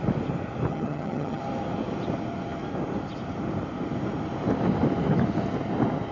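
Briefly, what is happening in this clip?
Steady low engine rumble of harbour shipping, with wind gusting on the microphone and a faint steady hum.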